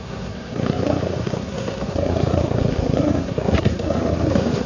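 Domestic cat purring softly: a low, faint rumble that swells and dips with each breath.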